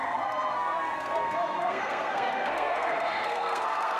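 Football stadium crowd shouting and cheering, many voices overlapping continuously, during a goal-line play that ends in a touchdown.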